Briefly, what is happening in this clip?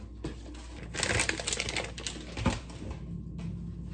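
Groceries being unpacked on a kitchen counter: packages clicking and knocking as they are set down and plastic packaging rustling, over a steady low hum.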